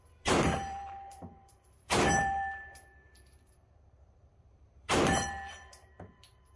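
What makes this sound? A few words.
pistol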